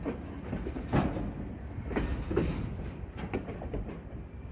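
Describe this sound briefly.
Freight train cars rolling past up close: a steady rumble of steel wheels on the rails with sharp clicks and clacks over the rail joints.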